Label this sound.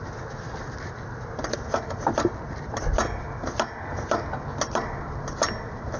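metal spring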